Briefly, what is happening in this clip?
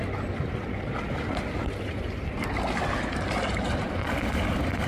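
Pool water splashing and sloshing as a swimmer swims a breaststroke drill, over a steady noisy background.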